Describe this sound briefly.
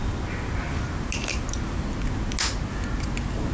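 Handling of metal diamond painting pens: scattered sharp clicks and taps of the pen parts.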